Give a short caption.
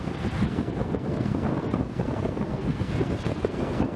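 Steady, loud wind buffeting the microphone, rising and falling in gusts, with ocean waves washing beneath it.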